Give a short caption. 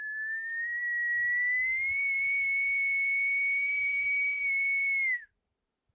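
Elk bugle.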